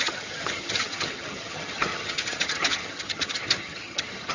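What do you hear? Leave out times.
Railway passenger car rolling slowly along the track: irregular sharp clicking and rattling over a steady hiss.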